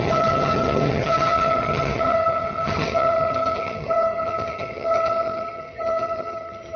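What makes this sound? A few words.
level crossing bell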